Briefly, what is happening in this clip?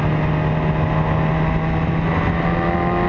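A vehicle's engine running steadily under a haze of wind and road noise while climbing.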